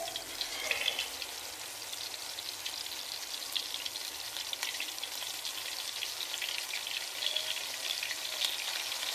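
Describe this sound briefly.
Marinated, flour-coated chicken pieces deep-frying in hot oil in a metal pot.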